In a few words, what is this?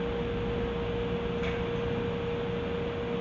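CNC router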